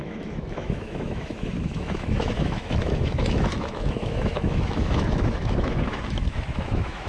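Vitus Escarpe full-suspension mountain bike riding fast down a dirt singletrack: steady wind buffeting the microphone, with the tyres on the dirt and many short knocks and rattles as the bike bounces over the rough ground.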